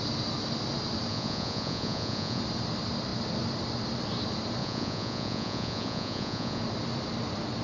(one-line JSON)
{"title": "Suffex Green Ln NW, Atlanta, GA, USA - A Summer Evening w/ Cicadas", "date": "2021-06-28 20:05:00", "description": "The sound of a typical summer evening near Atlanta, GA. Aside from the typical neighborhood sounds captured in previous recordings, the cicada chorus is particularly prominent around the evening and twilight hours. They start every day at about 5:30 or 6:00 (perhaps even earlier), and they continue their chorus until nightfall (at which time we get a distinctly different chorus consisting of various nocturnal insects). These are annual cicadas, meaning we hear them every single year, and are thus distinct from the 17-year cicadas being heard in other places in the country.", "latitude": "33.85", "longitude": "-84.48", "altitude": "299", "timezone": "America/New_York"}